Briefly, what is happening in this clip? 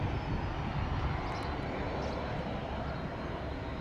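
Cessna 525A CitationJet CJ2's twin Williams FJ44 turbofans running at taxi power.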